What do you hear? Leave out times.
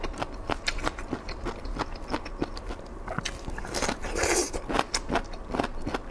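Close-up chewing of crisp bamboo shoot: a steady run of crunching clicks.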